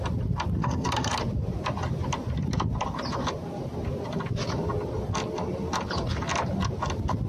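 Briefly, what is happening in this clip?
Lock pick and tension wrench scraping and clicking inside a seven-pin Travex door lock cylinder, a long irregular run of small metallic clicks as the pins are picked one by one, over a low rumble.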